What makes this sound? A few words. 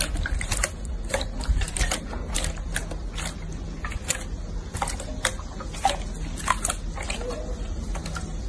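slime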